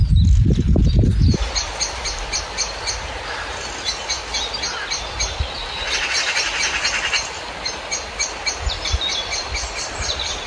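Wild birds singing: quick high chirping notes repeated over and over, with a dense buzzing trill about six seconds in. A loud low rumble fills the first second and a half, then cuts off abruptly.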